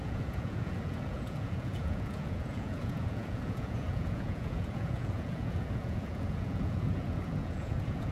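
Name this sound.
wind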